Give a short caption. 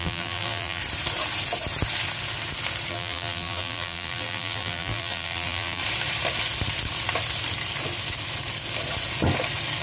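Stir-frying in a nonstick pan: a steady sizzle of hot oil as eggplant, ground meat and green onions are tossed with a spatula, with a few sharp clicks of the spatula against the pan.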